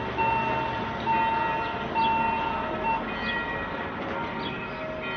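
Level-crossing warning bell ringing in a steady repeated pattern, one stroke about every second, while the crossing's barrier arms lower and close ahead of a train.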